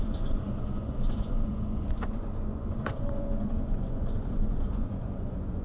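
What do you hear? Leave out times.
Mercedes-Benz Citaro Facelift city bus's rear-mounted engine idling steadily with the bus standing still, a constant low hum.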